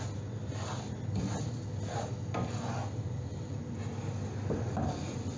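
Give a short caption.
Wooden spatula stirring and scraping semolina in ghee across a non-stick frying pan, in faint repeated strokes.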